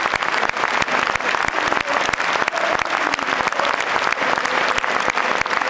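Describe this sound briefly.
Large stadium crowd of football supporters applauding, a dense unbroken clatter of clapping that holds steady throughout.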